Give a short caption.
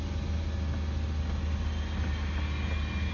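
Steady low drone of a Land Rover 90's diesel engine heard from inside the cab while driving, with tyre noise from a gravel track.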